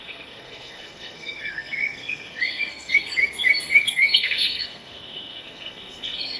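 Several small birds chirping and singing over one another, with a run of short, repeated rising notes, about three a second, in the middle, over a steady outdoor background rush.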